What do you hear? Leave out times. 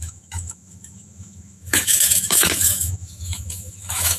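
Bonsai training wire being wound by hand around ficus branches: scattered rustling and scraping of wire against bark and twigs.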